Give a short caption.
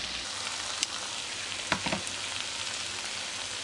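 Stir-fried tofu and tempeh in sauce sizzling in a non-stick frying pan while a spatula stirs them, with scattered clicks of the spatula against the pan.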